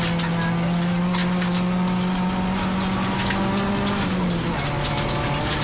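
Proton Neo rally car's four-cylinder engine pulling hard, heard from inside the cabin: its note climbs slowly, then drops with an upshift about four seconds in and holds. Gravel from the loose road surface clicks and cracks against the car's underside throughout.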